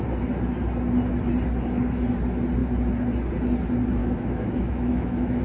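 Kinki Sharyo–Kawasaki electric train running at speed, heard from inside the carriage: a steady rumbling running noise with a constant low hum.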